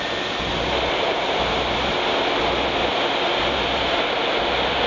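Fukuoka City Subway 1000N-series train approaching through the tunnel into an underground station: a steady rushing rumble that grows slightly louder, with a low throb pulsing about once a second.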